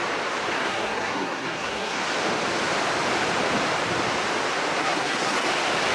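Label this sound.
surf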